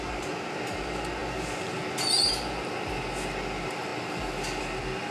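Steady background din of a small eatery, with a brief high-pitched squeak about two seconds in.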